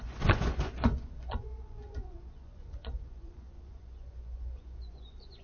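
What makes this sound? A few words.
rooster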